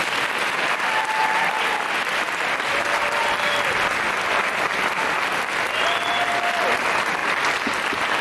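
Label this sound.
audience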